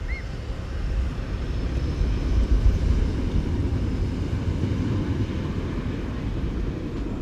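Low, gusty rumble of wind on the microphone, swelling about two and a half seconds in. Two brief faint high chirps sound near the start.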